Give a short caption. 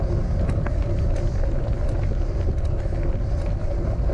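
Ride noise of a mountain bike climbing a dirt and gravel track, heard from the bike: a steady low rumble of tyres and frame, with scattered small clicks and rattles.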